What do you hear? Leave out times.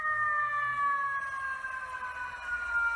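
A dog howling: one long, slowly falling howl.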